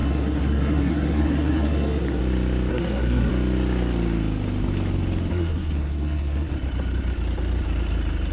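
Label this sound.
motorcycle engine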